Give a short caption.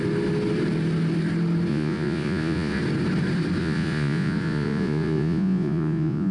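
Car engine heard from inside the cabin while driven hard on a race track, its pitch repeatedly rising and falling as it revs through the gears.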